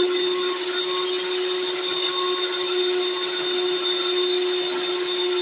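Electric hand mixer running steadily at one speed, its twin wire beaters whipping egg whites in a bowl as powdered sugar is added: a constant motor hum with a whirring hiss.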